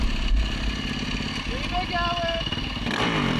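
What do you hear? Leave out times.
Dirt bike engine running, heard from a helmet camera with wind on the microphone.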